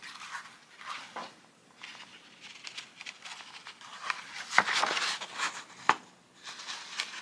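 Paper pages and the card cover of a soft-cover journal rustling and brushing as the book is handled and the thread is drawn through the fold during chain-stitch sewing, with a few sharp crinkles, the loudest about four and a half and five and a half seconds in.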